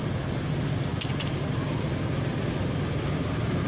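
A steady low engine hum, with two short sharp clicks a little over a second in.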